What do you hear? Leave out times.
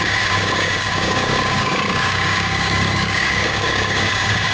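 Reciprocating saw with a Diablo carbide-strip stainless-steel blade cutting mild steel, running steadily with a high whine.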